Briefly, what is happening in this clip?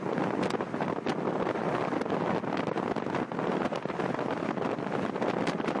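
Car driving over a badly broken, potholed road, heard from inside the cabin: steady rumbling tyre and road noise with frequent sharp knocks and rattles as the car jolts over the holes in the surface.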